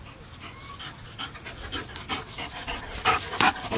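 A large dog panting in quick, even breaths, growing louder as it runs up close.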